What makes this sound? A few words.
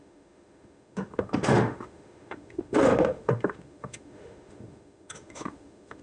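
ice cream maker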